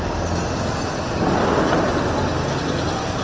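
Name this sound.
truck engine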